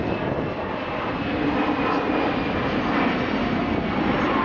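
Twin-engine jet airliner flying low overhead: a steady, loud jet engine roar with a faint thin whine above it.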